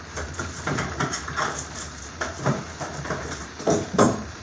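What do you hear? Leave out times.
Light rustling and scattered small clicks and knocks of hands handling a glue stick and loading it into a hot glue gun on a craft table, over a faint steady low hum.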